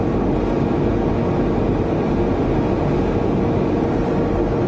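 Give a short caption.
Steady machine hum with a constant mid-pitched tone over an even rushing noise, unchanging throughout.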